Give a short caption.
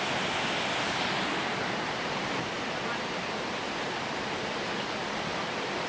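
Waterfall pouring into a plunge pool: a steady, even rush of falling water.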